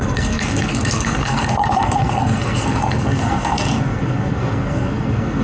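Red wine poured from a bottle into a wine glass, a quick run of glugs about five a second that stops about three and a half seconds in.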